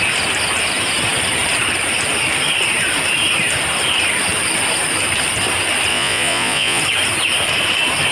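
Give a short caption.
Birds calling.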